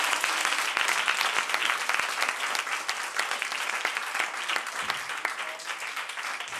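Audience applauding, a dense patter of many hands clapping that gradually thins and fades.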